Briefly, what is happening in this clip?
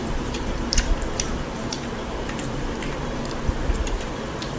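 Eating by hand from stainless steel plates: scattered light, irregular clicks and taps of fingers, rice and chicken bones against the metal, over a steady low hum.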